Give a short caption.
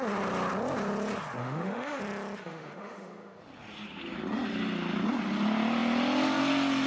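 Mercedes rally car's engine revving hard, its pitch climbing and falling again and again, while its tyres skid and squeal through donuts and drifts on asphalt.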